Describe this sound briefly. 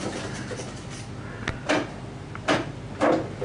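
Buttons and transport keys clicking and clunking as they are pressed on studio recording gear, including a TASCAM reel-to-reel tape machine.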